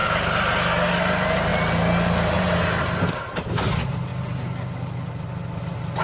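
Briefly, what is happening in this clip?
Mitsubishi L300 4x4 van's 2.4-litre 16-valve petrol engine running while its winch hauls the van up a rock step.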